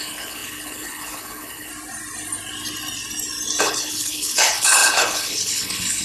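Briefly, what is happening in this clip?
Raw chicken pieces sizzling in hot oil and masala in a frying pan while a wooden spatula stirs them, scraping and knocking against the pan.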